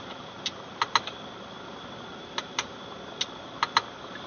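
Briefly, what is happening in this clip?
Sharp clicks at an irregular pace, some in quick pairs, from an Audi A3 MMI rotary control knob and buttons being turned and pressed to move through the infotainment menus. A faint steady high whine sits underneath.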